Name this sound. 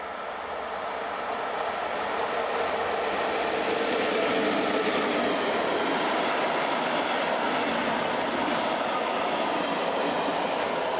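freight train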